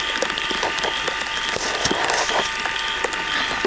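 Light rain pattering: irregular soft ticks over a steady hiss, with a faint steady electrical hum beneath.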